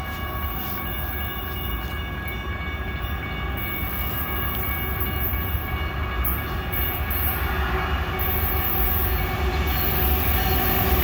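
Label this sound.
freight train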